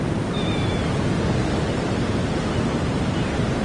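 Ocean surf washing and wind, a steady even rush of noise, with a faint short high call about half a second to half a second in.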